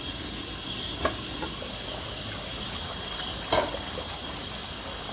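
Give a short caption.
Beef curry bubbling at a boil in a metal pot while a wooden spoon stirs through it, with a couple of sharp knocks of the spoon.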